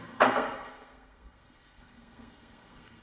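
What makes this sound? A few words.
sliding door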